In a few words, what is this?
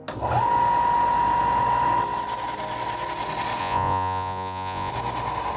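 power tool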